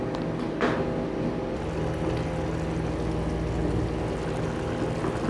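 Pots simmering and bubbling on a lit gas stove: a steady watery hiss, with one knock about half a second in.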